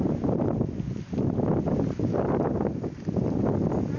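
Loud, gusty wind buffeting the phone's microphone, a rough rushing noise that surges and dips.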